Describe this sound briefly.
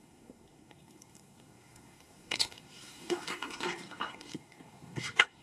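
Stones clicking and clinking against one another in sharp, irregular knocks, a few of them ringing briefly.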